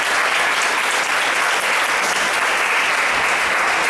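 Spectators applauding, a dense steady clapping.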